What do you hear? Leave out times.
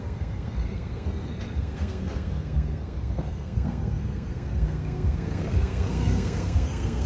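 Street traffic noise.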